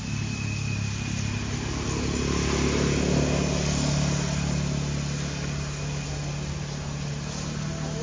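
A motor engine drones steadily, growing louder about two and a half to three and a half seconds in and then easing off, like a vehicle passing nearby.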